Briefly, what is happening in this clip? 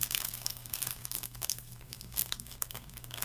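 Plastic snack pouch crinkling and crackling as it is handled and worked open, in irregular bursts.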